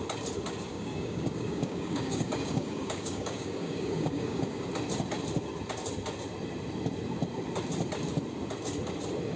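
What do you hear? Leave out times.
Garib Rath express coaches passing close by at speed.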